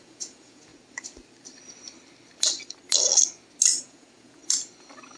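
Scattered sharp clicks and taps, about six, close to the microphone, the loudest in the middle, as an object is handled.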